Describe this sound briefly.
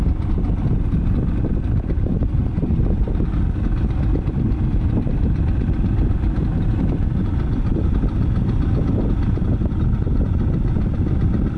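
Boat engine running steadily, with loud low wind rumble on the microphone.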